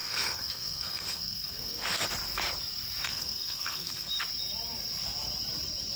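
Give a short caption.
Crickets calling through the night in a steady high trill.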